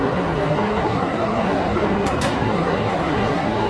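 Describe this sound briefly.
Running noise inside a Joban Line Rapid commuter train car.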